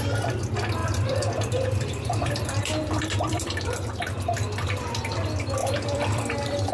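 Light clicks and scrapes of a metal fork against a ceramic plate while soaked bread slices are moved about, with one sharper click about three seconds in, over a steady low hum.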